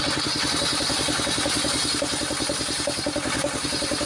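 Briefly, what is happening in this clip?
Engine-driven mobile circular sawmill running.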